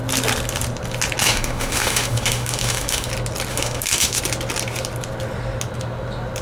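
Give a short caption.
Crinkling and crackling of black plastic wrapping being torn and peeled off a trading-card pack, with a few sharper crackles.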